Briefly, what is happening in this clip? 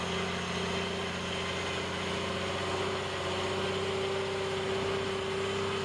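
Cummins M11 10.8-litre inline-six diesel of a 1997 Ford LT9513 semi tractor running steadily as the truck drives slowly.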